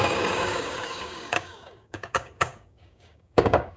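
An electric mixer whipping mashed potatoes at high speed, then winding down and stopping within the first two seconds. It is followed by a few short knocks and one louder clunk about three and a half seconds in.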